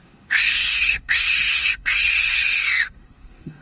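Hand-blown fox whistle sounding three loud, squealing calls, the last one longest, blown to call foxes in.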